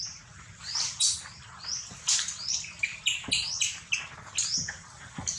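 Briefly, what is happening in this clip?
High-pitched animal chirps: many short, upward-hooked squeaks repeated irregularly.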